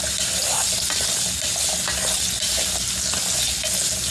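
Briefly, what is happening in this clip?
Food sizzling faintly in a pan while being stirred, with a cooking utensil clicking and scraping against the pan at irregular intervals.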